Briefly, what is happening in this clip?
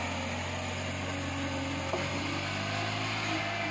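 Petrol engine of a three-wheeled cargo tricycle running hard and steady to tip its dump bed full of firewood.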